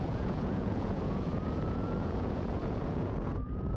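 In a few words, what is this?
police siren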